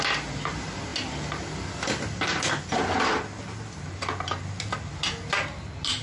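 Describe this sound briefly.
Metal hand tools and loose parts clinking and knocking irregularly against an automatic transmission casing as its oil-filter housing is being unbolted.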